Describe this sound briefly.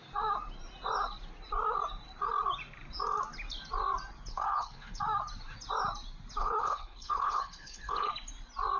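Waterfowl calling in quack-like calls.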